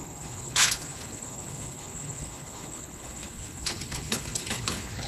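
Crickets chirping outdoors as one steady, high-pitched trill, with a short rustle about half a second in. Near the end come a few light clicks and knocks from a sliding glass door being handled.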